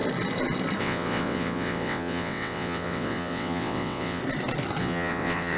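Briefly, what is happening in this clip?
Battery-powered TrackMaster Thomas toy engine running around its plastic track: the small geared motor gives a steady whining buzz, with the wheels rolling on the plastic rails.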